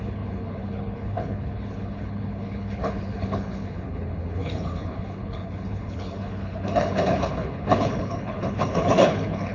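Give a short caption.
Demolition heard from across a lot: an excavator's diesel engine runs with a steady drone.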